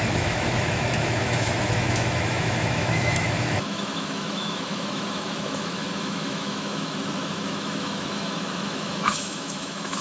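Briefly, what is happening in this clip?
Diced potatoes frying in oil in a skillet.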